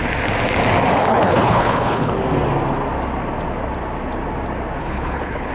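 A road vehicle passing by: its noise swells to a peak about one and a half seconds in, then fades into steady traffic noise.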